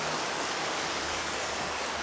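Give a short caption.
Small forest creek rushing over rocks and fallen logs, a steady watery hiss that slowly gets quieter.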